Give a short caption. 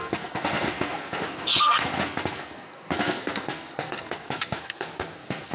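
Gunfire.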